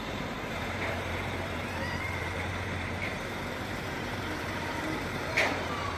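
Diesel engine of heavy construction machinery running steadily with a low hum, and a single sharp knock about five seconds in.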